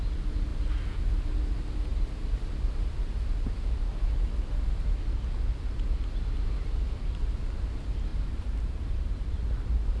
roder, wind in the bushes
At a cow meadow. A group of trees and bushes moving in the fresh late summer evening wind coming from the nearby valley.. The silent, windy atmosphere with sounds of the leaves, different kind of birds and finally some crows that fly by.
Roder, Wind in den Büschen
Auf einer Kuhweide. Eine Gruppe von Bäumen und Büschen bewegen sich im frischen sommerlichen Spätabend, der aus dem nahen Tal kommt. Die stille windige Atmosphäre mit Geräuschen von Blättern, verschiedenen Arten von Vögeln und schließlich einige Krähen die vorbeifliegen.
Roder, vent dans les arbres
Sur une prairie à vaches. Un groupe d’arbres et de buissons bougent dans le vent frais d’un soir d’été venant de la vallée proche en fin de saison. L’ambiance silencieuse et venteuse avec le bruit des feuilles, différents oiseaux et, à la fin, des corbeaux qui passent.
Luxembourg